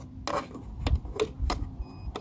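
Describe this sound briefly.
Plastic battery-compartment door on an Orion StarBlast AutoTracker mount being pushed shut and latched by hand: a string of sharp plastic clicks and taps.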